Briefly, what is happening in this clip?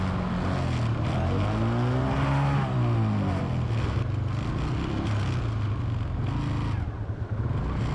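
Car engine running steadily while driving on a dirt track, heard from inside the cabin.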